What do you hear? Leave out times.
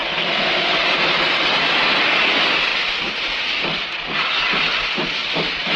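ELNA steam locomotive, built 1930, starting away.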